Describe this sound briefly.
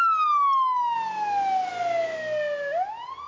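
Ambulance siren switched on and sounding a slow wail.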